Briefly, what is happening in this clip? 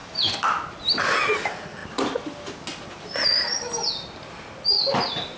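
A German shorthaired pointer puppy playing with a helium balloon: several short, high squeaks that drop in pitch, mixed with scuffling noises and sharp clicks.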